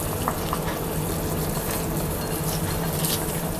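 Saucepan of chicken wing and broccoli clear soup boiling on a gas burner: a steady hiss of bubbling with a few small pops, over a steady low hum.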